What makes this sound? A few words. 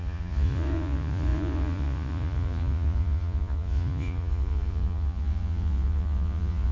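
vehicle engine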